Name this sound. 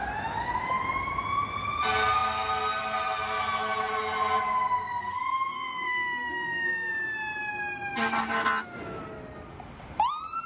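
siren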